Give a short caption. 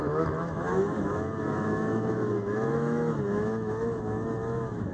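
Ski-Doo snowmobile engine running hard under throttle, its pitch rising and falling several times as the rider works the throttle through the snow.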